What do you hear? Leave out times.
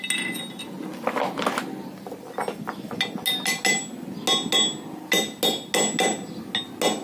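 Small hammer tapping a sleeve down onto a tractor front-wheel steering spindle.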